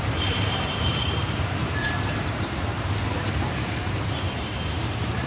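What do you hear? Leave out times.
Steady low rumble of background noise, with a few faint, short, high bird chirps.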